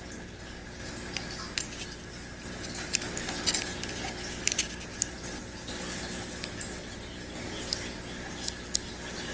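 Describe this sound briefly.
Scattered light clicks and taps of small metal parts being handled and fitted into a Ruger 10/22 trigger housing, over a steady low hum.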